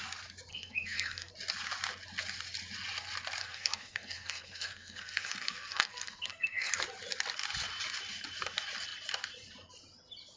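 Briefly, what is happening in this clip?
Crumpled paper rustling and crinkling as hands unwrap eggs from balls of lined notebook paper.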